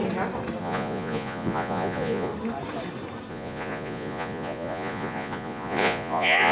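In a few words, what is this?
catcher's mitt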